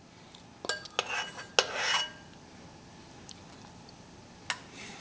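A spoon clinking a few times against kitchenware while cake batter is spooned into cupcake liners. The loudest clink comes just under two seconds in, with a short scrape right after it, and one more clink near the end.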